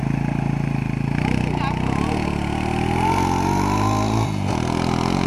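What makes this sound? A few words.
quad bike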